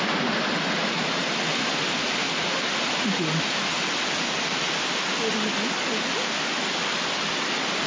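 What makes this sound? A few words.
waterfall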